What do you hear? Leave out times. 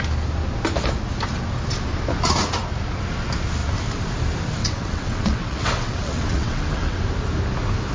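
Small kitchen knife cutting pineapple on a plastic cutting board: irregular sharp clicks and knocks, a dozen or so, over a steady low rumble.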